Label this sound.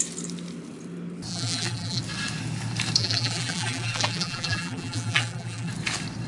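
dough kneading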